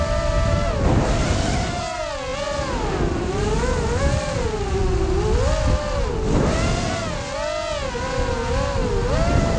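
FPV racing quadcopter's brushless motors and propellers whining, the pitch swooping up and down constantly with the throttle as it races low over the ground. Wind rumbles on the onboard camera's microphone underneath.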